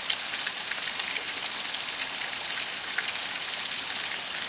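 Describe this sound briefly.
Pouring rain falling steadily, a constant hiss with scattered sharper drop ticks.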